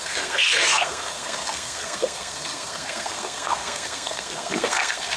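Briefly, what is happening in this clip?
A hooked rainbow trout splashing at the surface as it is led into a landing net in shallow water.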